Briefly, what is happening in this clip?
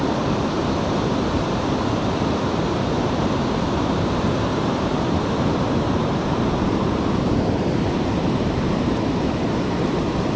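Surf washing in on a flat sandy beach: a steady, unbroken rush of waves.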